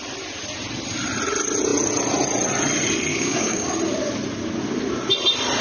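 Motor vehicle on the road: engine and road noise swelling and easing, with two brief sharp knocks a little after five seconds.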